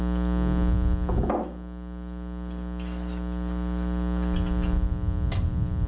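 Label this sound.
mains hum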